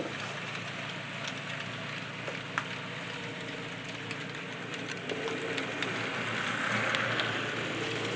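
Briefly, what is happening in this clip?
HO-scale model train with a Bachmann 70-ton diesel switcher rolling along the track.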